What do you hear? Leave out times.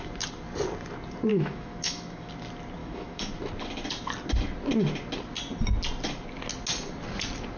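Close-up eating sounds of buttery seafood: wet lip smacks, mouth clicks and finger-licking, with three short sounds that fall in pitch.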